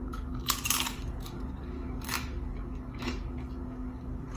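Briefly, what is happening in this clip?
Tortilla chip being bitten and chewed close to the microphone.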